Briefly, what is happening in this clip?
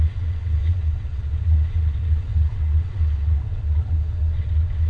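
Steady low rumble of a motorboat under way, with a faint steady whine above it.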